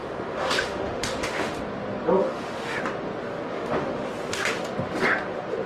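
Swishes and rustles of several karate students moving through a kata: clothing and arms swishing as techniques are thrown, and feet shifting on the floor, with a short vocal sound about two and a half seconds in.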